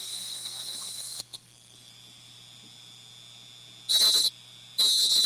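Handheld rotary tool with a cut-off wheel spinning with a steady high whine, grinding through a thin wire control rod. A lighter grinding stops about one and a half seconds in; then the wheel bites hard into the wire twice, briefly about four seconds in and again from about five seconds in, loud harsh grinding each time.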